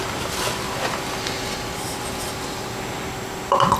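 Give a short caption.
Beer cans and a glass being handled.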